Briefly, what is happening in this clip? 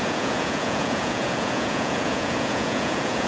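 Steady rush of white water from a rocky river's rapids.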